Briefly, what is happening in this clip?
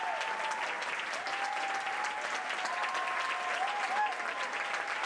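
A theatre audience applauding steadily, with scattered voices whooping and cheering over the clapping at the close of the ballet.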